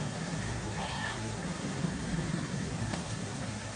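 Steady hiss and patter of a park sprinkler's water spray falling on pavement, over a low, even rumble, with a faint brief voice about a second in.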